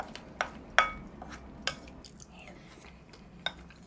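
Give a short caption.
A wooden spoon clicking and scraping against a ceramic bowl while the last of a melted shaved-ice dessert is scooped up, with close, quiet eating sounds between the clicks.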